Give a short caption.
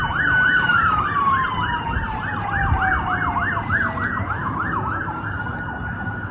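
Fire truck siren sounding.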